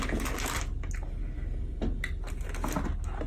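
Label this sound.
wrapper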